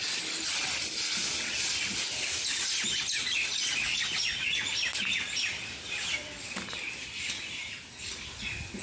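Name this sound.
sprayer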